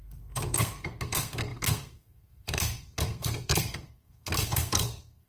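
Mechanical channel tuner of a 1948 Ward Airline television turned by hand with its chassis out of the case, clicking sharply from one channel detent to the next. The clicks come in three quick runs of several clicks each, with another run starting near the end.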